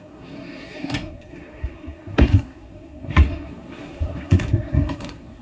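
Lift-up overhead locker doors on a motorhome's kitchen cabinets being handled and shut: a series of about six knocks and latch clicks, the loudest two about a second apart near the middle.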